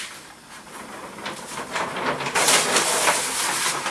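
A large flip-chart sheet being lifted and turned over the top of the pad: paper crackling, then a loud rustling near the end as the sheet goes over.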